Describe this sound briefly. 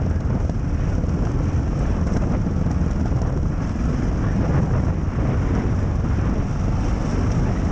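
Adventure motorcycle engine running steadily under way, mixed with wind buffeting the microphone.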